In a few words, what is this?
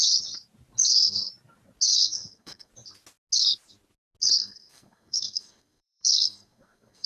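bird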